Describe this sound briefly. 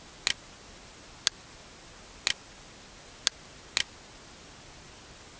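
Computer mouse clicking.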